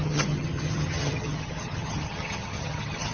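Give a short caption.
Clear plastic bag crinkling and rustling with scattered clicks and handling knocks as pieces of milkfish are drawn out of it, over a steady low hum.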